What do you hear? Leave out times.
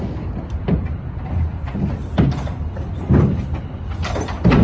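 Suitcases being loaded into the bed of a pickup truck: a series of irregular thumps and bangs.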